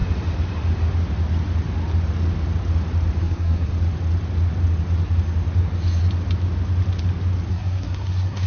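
Steady low rumble of wind buffeting a microphone moving at cycling speed on a bicycle, with a few faint ticks in the last few seconds.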